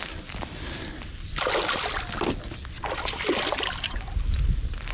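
Water splashing as a hooked smallmouth bass thrashes at the surface beside the kayak, in two bursts about a second and a half and three seconds in.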